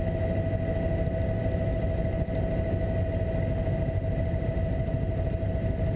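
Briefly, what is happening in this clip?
Steady mechanical drone, a constant whine over a low rumble, like an engine running.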